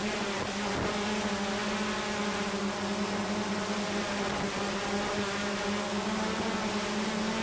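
Hexcopter's electric motors and propellers humming steadily in flight, heard from the drone's onboard camera: one unchanging pitch with a hiss of propeller wash and wind over it.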